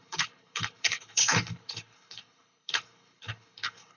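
Typing on a computer keyboard: about ten irregularly spaced key clicks, one louder stroke about one and a half seconds in.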